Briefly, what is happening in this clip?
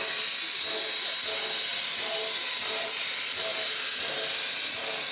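Baldwin 0-6-0 steam locomotive No. 58 standing and venting steam: a loud, steady hiss.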